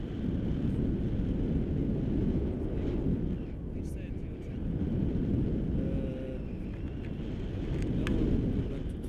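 Wind rushing over an action camera's microphone in flight under a paraglider: a loud, low rush of air that swells and eases every few seconds.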